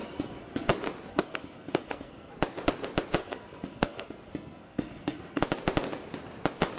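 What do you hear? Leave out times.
Aerial fireworks display.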